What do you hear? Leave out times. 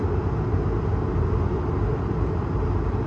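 Steady cabin noise aboard an Airbus A220-300 in flight: an even, low rumble of airflow and engines that does not change.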